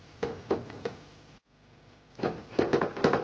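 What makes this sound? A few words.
tapping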